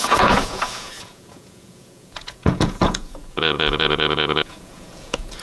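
A loud thump as something is knocked or set down near the camera, then, after a silent gap, two more knocks. A steady buzzing tone follows for about a second.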